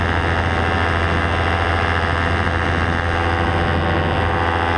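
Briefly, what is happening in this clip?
Paramotor engine and propeller running steadily in flight.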